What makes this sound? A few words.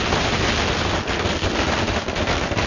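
firecrackers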